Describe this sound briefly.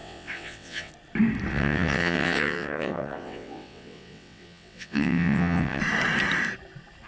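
A scuba diver breathing through a regulator underwater.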